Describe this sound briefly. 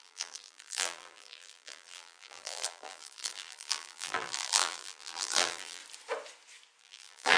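Cordless drill running in short bursts, its bit working on the fasteners of a metal door-top frame.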